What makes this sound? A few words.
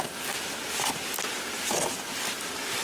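ice anchor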